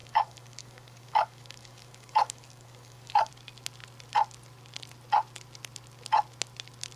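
Regular ticking, one short sharp tick about every second and evenly spaced, with a few fainter clicks between, over a steady low hum.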